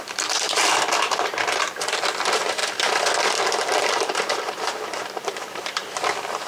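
Plastic bag of shredded cheese crinkling as it is handled and tipped, loudest about half a second in and tapering off near the end.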